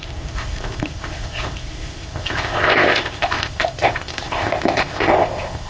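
Kitten crunching Dreamies cat treats: a run of irregular crunches starting a little before halfway through.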